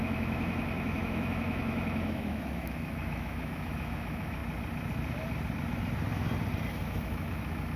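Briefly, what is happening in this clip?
JCB backhoe loader's diesel engine running steadily at working speed while the backhoe digs the road edge, with several sharp knocks and clanks from the digging.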